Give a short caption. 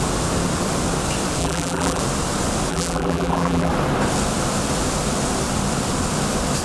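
Automatic spray-painting machine at work in its booth.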